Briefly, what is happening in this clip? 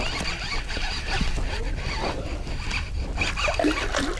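Knit sweater sleeve brushing and rubbing against the camera while a hooked fish is landed from a kayak.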